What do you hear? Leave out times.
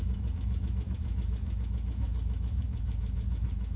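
1969 Opel Commodore's straight-six engine idling steadily on its two-barrel carburettor.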